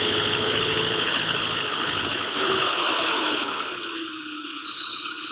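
Engine of silage-making farm machinery running steadily, then slowing with a falling pitch and quietening about four seconds in.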